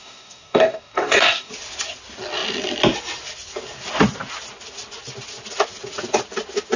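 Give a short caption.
Irregular clicks, taps and knocks of a screwdriver and plastic trim as the caps and the plastic engine cover are undone and lifted off the engine.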